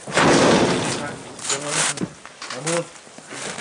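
A loud clatter about half a second in that fades over most of a second, followed by two shorter knocks or scrapes.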